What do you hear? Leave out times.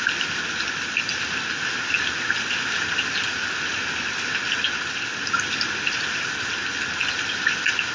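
Heavy rain pouring off a roof edge and splashing onto the ground, a steady hiss with frequent sharp ticks of individual drops.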